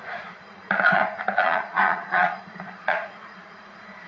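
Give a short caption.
Kitchen knife cutting tomatoes on a plastic chopping board.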